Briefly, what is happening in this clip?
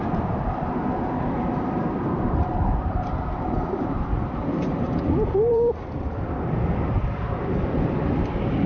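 Steady outdoor rumble and hiss, like wind buffeting the microphone.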